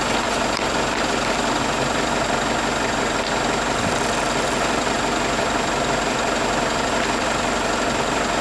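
Low-voltage (230 V) short circuit in an old oil-filled cable running up a utility pole, the fault arcing and burning with a steady rushing hiss and a few sharp crackles in the first few seconds.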